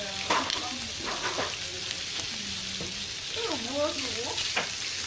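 Skewered swordtip squid sizzling on a hot griddle pan, a steady frying hiss. A few sharp knocks come as pieces are moved on the plate.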